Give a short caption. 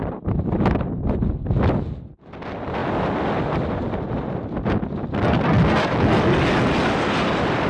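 Strong wind buffeting the camera microphone in loud, uneven gusts.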